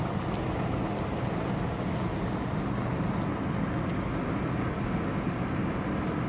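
Chicken adobo with potatoes bubbling in a pot on a gas stove, heard as a steady rushing noise with a low hum under it.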